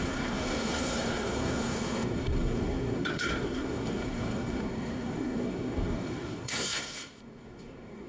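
Food sizzling on a teppanyaki griddle. The sizzle dies down about one and a half seconds in, leaving a steady hum, two sharp metal clinks of a spatula on the plate, and a brief loud hiss about six and a half seconds in.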